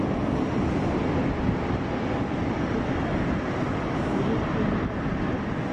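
Boeing 777's twin jet engines running at low taxi power as the airliner rolls slowly past, a steady, even roar.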